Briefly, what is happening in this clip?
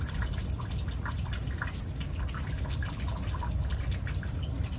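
Meltwater dripping from icicles on the porch eaves and from ice-coated trees as an ice storm thaws: a dense, irregular patter of many drips and taps over a low steady rumble.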